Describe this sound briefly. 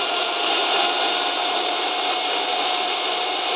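Small homemade jet engine running on a test stand, a loud steady whine over a rushing hiss.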